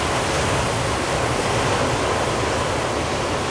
八嗡嗡, Chenggong Township - Standing on the rocky shore
Standing on the rocky shore, Sound of the waves, Very hot weather
Zoom H2n MS+ XY